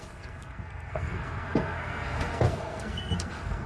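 Steel mower deck of a John Deere D130 ride-on mower being shifted and tilted on a wooden workbench: a scraping hiss with two knocks about a second apart.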